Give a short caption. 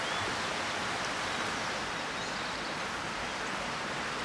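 Wood and dry-leaf fire crackling now and then over a steady rushing outdoor background, with a few faint bird chirps.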